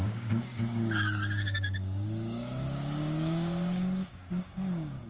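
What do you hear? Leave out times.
Honda Accord's 2.2-litre F22 four-cylinder with a cheap aftermarket intake, accelerating hard.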